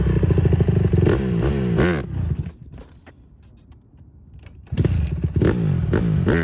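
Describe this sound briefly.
Honda CRF150R's single-cylinder four-stroke engine revving as the dirt bike is ridden up into a wheelie.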